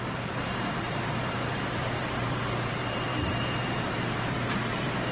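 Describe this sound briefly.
Gandinnovations Jeti 2030-48 UV flatbed printer running: a steady mechanical whir with a low hum, and a faint high whine that comes and goes.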